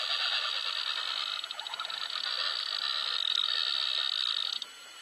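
Fishing reel buzzing steadily while a hooked barbel bends the rod, cutting off about four and a half seconds in.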